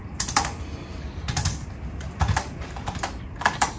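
Handheld chiropractic adjusting instrument tapping against the upper back and neck in short clusters of rapid clicks, four bursts a second or so apart.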